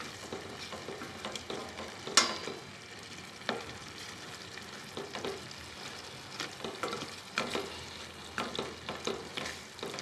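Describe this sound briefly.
Sliced pig liver sizzling in hot lard in a stainless steel pot, stirred with wooden chopsticks that tap and scrape against the metal now and then.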